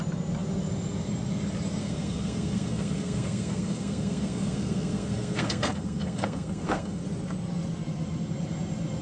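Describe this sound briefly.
Diesel engine of an International log truck running steadily while its knuckleboom loader works, with a hydraulic whine that slowly rises and falls as the boom moves.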